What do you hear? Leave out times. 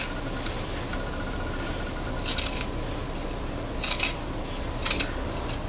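Scissors snipping through the cotton fleece of a sweatshirt's neckband, cutting just above the stitching. About half a dozen short, faint, irregularly spaced cuts.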